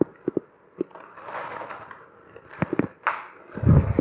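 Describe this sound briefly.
Chalk writing on a blackboard: quick taps and scrapes as each stroke is made, in two spells.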